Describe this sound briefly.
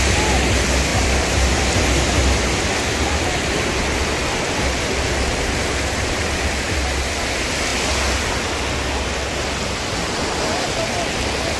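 Wind buffeting the microphone with a steady low rumble, over the continuous hiss of sea surf on a beach.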